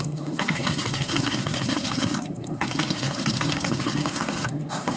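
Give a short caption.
A resin die being rubbed back and forth on a sheet of wet pink polishing paper, one of the fine grades that polishes rather than removes material: a faint, quick scratchy rubbing with a few short pauses.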